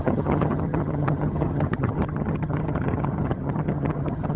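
Wind buffeting the microphone of a phone filming from a moving car, a steady rushing with crackles, over the low drone of the car's road noise.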